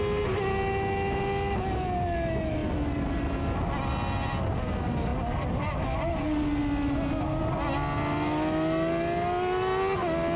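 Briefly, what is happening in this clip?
Onboard sound of an F1000 open-wheel race car's 1000 cc motorcycle-derived engine running at part throttle under the safety car.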